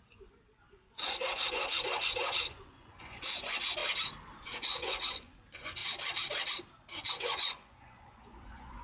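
Hand file rasping metal off a tubular key, in five runs of quick strokes between about one and seven and a half seconds in, cutting a deep notch for one of the lock's pins.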